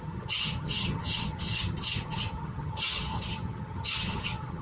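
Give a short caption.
Damascus-steel straight razor scraping a day's stubble through shaving lather.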